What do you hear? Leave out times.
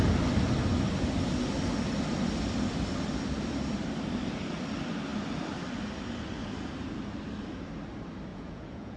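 Jet airliner's engines running, a loud rumble with a thin high whine over it, fading steadily as the aircraft taxis away.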